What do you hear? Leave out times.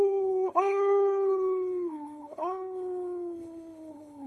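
Wolves howling: long, slowly falling howls, three following one another almost without a break.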